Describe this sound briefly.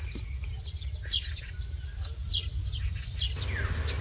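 Birds chirping and calling outdoors.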